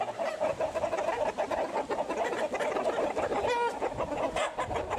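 Many chickens, gamecocks among them, clucking together in a dense, continuous chatter, with one louder, higher call standing out a little before four seconds in.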